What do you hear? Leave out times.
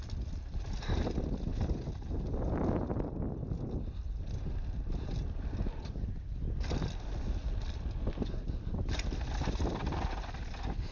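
Downhill mountain bike ridden fast down a gravel forest trail, heard from a camera on the rider: steady wind noise on the microphone over tyre rumble on loose gravel, with frequent knocks and rattles from the bumps.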